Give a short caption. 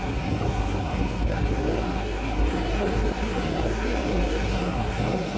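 Deutsche Bahn ICE high-speed electric train moving slowly through a station. A steady low rumble of wheels on rails runs under a constant high whine made of several held tones.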